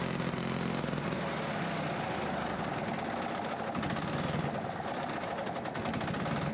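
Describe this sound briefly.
Engine of a 1950s Caterpillar D6 cable dozer starting up.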